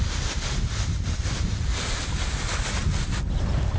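Wind buffeting the microphone, a loud steady rumble, with the hiss of a garden sprayer wand misting liquid onto a currant bush; the hiss is brighter about halfway through.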